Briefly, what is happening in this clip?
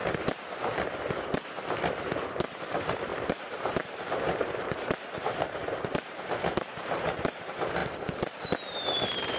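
A fireworks display: rapid, dense bangs and crackling bursts.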